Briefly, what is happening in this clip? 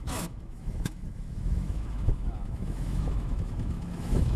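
A 1924 Bullnose Morris Cowley driving in top gear, heard from its open cab.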